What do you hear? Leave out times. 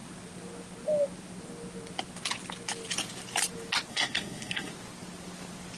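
Short, crisp crackles and clicks of paper and packaging being handled.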